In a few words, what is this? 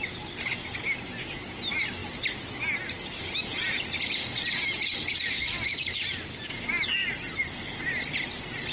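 birds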